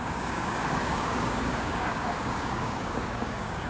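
Steady street traffic noise: cars on the road making a continuous rumble and hiss, with no distinct events.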